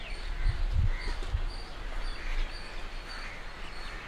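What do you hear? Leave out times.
Crows cawing, several separate caws spaced through, over a steady low rumble.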